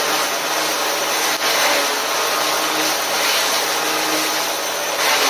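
Forage chopper running steadily as green grass stalks are fed in, its blades shredding them into chopped cattle feed. The machine's hum dips in pitch and recovers near the end as a load goes through.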